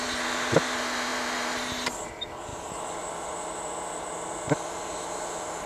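Steady hiss of bench equipment with a faint high whine and a low hum, broken by two short clicks about a half and four and a half seconds in. The hum drops a little in pitch just past one and a half seconds in.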